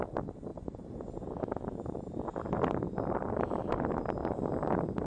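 Strong, gusty wind buffeting the microphone: a rough, uneven rumble that grows louder toward the end.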